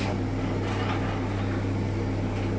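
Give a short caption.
A steady low electrical hum from a running kitchen appliance, with a few faint clicks and taps over it.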